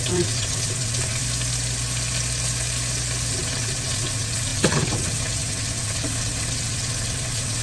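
Onions and green peppers sizzling steadily as they sauté in a stainless steel pot, over a steady low hum. A single sharp knock sounds about four and a half seconds in.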